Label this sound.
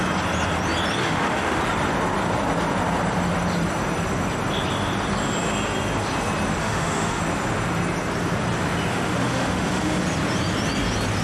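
vehicle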